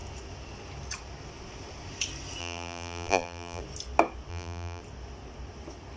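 A person eating rice and crispy pork with the fingers from a plate: quiet chewing and small handling sounds, with two sharp clicks a little past halfway, over a low steady hum.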